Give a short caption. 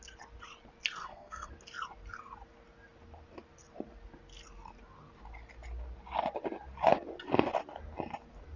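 Crunching and chewing refrozen blended ice.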